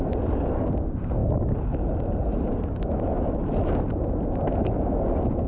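Wind buffeting the camera microphone during a fast mountain-bike descent on a wet trail, with tyre rumble and scattered sharp rattles and clicks from the bike.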